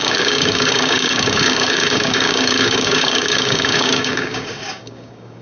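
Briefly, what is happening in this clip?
Atlas metal shaper running steadily, its motor and drive giving a constant whine with a fast mechanical chatter.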